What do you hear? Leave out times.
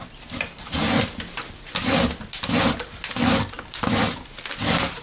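A caning peg being forced and worked into a tightly woven fibre rush seat.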